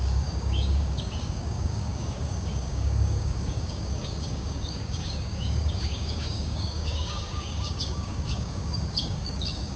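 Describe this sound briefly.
Forest ambience: a steady high insect chorus with scattered short high chirps over it and a low rumble underneath.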